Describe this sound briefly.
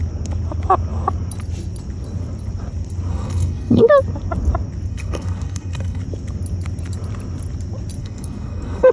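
Hens clucking now and then while pecking feed from a hand.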